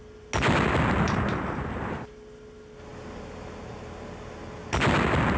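Two loud explosion-like bangs about four seconds apart, each fading over a second and a half and then cutting off abruptly, as a spring-loaded powder bomb bursts on impact and throws its powder upward.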